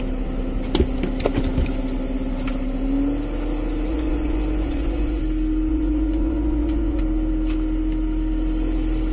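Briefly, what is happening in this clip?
A fishing boat's engine-driven hydraulic longline hauler running with a steady hum.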